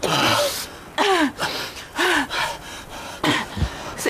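People gasping for breath and coughing: several short, separate gasps, some breathy and some voiced with a falling pitch, about a second apart.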